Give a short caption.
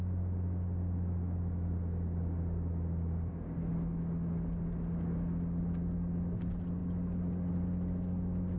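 Car engine and road noise heard from inside the cabin while driving at speed: a steady low drone that barely changes.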